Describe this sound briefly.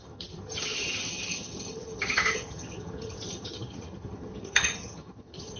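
Hot mustard oil sizzling in a kadai as whole spices are dropped in.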